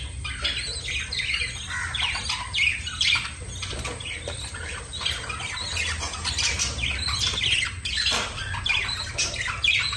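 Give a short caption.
A flock of budgerigars chirping and chattering.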